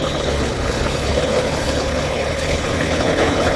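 Motorcycle engine running while riding along a road, with steady engine and road noise. A vehicle horn sounds briefly right at the start.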